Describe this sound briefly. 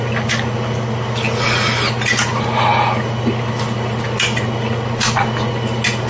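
A man eating: about eight sharp clicks and smacks spread out over the stretch.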